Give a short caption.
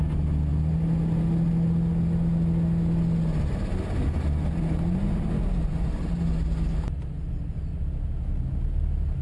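Jeep engine running under load, its revs rising and falling as it climbs and crawls, with a few sharp knocks from the drive. The sound starts abruptly just after a silent moment.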